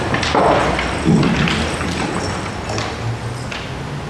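Hard-soled footsteps and a few knocks on a wooden stage floor, irregular and loudest in the first second and a half, fading to faint taps and shuffling.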